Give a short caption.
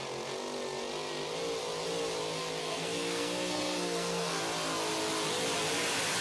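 Supercharged engine of a modified Dodge pickup running at full throttle under load as it pulls a sled. Its pitch wavers as the truck hops, over a hiss that builds as the tires spin in the dirt.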